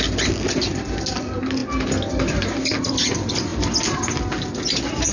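Plastic scraper spreading thick, sticky yema candy mixture into plastic trays: soft irregular squishing and sticky smacks, with small scrapes and taps of the scraper on the tray.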